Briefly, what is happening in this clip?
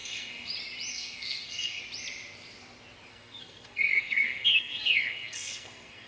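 A flock of birds calling.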